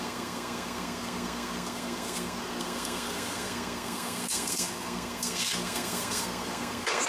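Steel square tubing and tools being handled, with light metallic clicks and then a loud clank near the end as the tubing knocks down onto the chop saw's metal base and vise. A steady low hum runs underneath.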